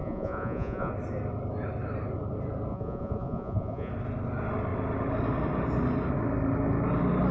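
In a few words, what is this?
bus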